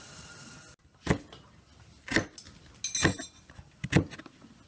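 Wavy crinkle-cut knife chopping raw carrot into slices on a wooden cutting board, a sharp chop about once a second. A faint steady hiss comes before the chopping.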